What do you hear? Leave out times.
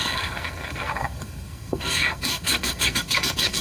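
Art marker tip scrubbing on paper while colouring in a drawing.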